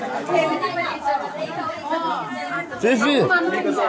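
Chatter of several voices talking over one another, with one voice louder about three seconds in.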